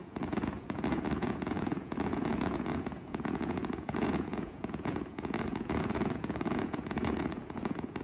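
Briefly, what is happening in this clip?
Daytime fireworks display: a dense, nearly unbroken barrage of rapid bangs from shells bursting into white and coloured smoke.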